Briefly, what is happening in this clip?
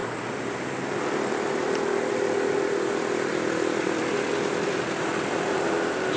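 A vehicle engine running steadily under outdoor background noise, with faint voices in the background.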